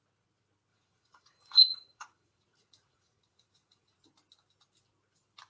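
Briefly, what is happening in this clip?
Handling at the stove: a few faint clicks.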